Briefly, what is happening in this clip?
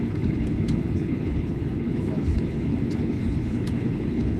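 Cabin noise of a Boeing 737-800 taxiing: a steady low rumble from its CFM56 engines at taxi power and the airframe rolling over the apron, with a few faint ticks.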